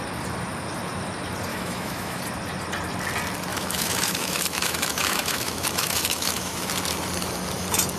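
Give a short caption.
Steady low hum of a vehicle on the move, heard from inside, with small clinks and rattles coming and going over it.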